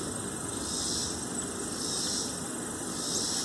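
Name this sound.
insects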